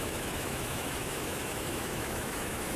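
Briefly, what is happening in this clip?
The Rhine Falls heard up close: a steady, unbroken rush of whitewater crashing over rocks.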